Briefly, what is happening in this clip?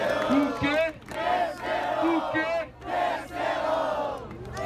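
A crowd shouting and cheering, many voices yelling at once.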